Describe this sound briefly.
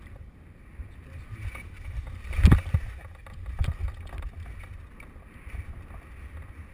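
Skis hissing through snow while wind rumbles on the microphone.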